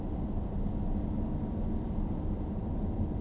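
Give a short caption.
A car driving at a steady pace: an even, low rumble of engine and tyre noise that holds steady throughout.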